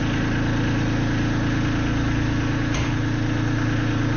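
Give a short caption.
Kubota B2650's three-cylinder diesel engine idling steadily.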